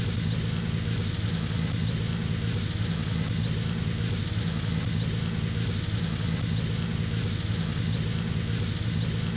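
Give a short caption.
An engine idling steadily: an even low hum that does not change in pitch or level.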